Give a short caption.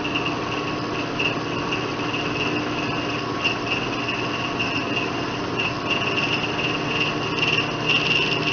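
End mill on a milling machine cutting a metal part on a light 20-thousandths depth pass, with a loud, high-pitched ringing squeal from the cut over the machine's running.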